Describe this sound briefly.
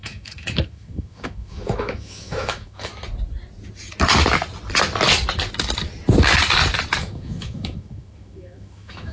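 Irregular clicks and clattering knocks, as of small hard objects being handled.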